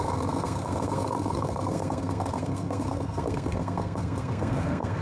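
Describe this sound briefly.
Hot water spurting and spluttering from an Atomic stovetop espresso maker's group head into its aluminium jug, with many small pops and crackles.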